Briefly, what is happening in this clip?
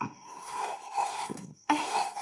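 Wooden spatula scraping under the edges of a thin wheat-flour chilla on a dry nonstick pan, loosening it from the pan.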